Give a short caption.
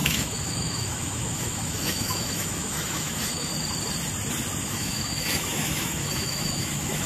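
Insects chirping.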